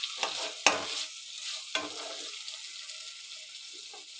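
Potato and brinjal sabji, cooked through, sizzling in oil in a kadhai while a spatula stirs it. The spatula scrapes and knocks against the pan three times in the first two seconds, and then only the sizzle goes on, slowly fading.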